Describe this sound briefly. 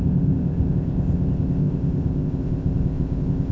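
Steady low drone of an airliner's jet engines and rushing air, heard from inside the passenger cabin during the climb after takeoff.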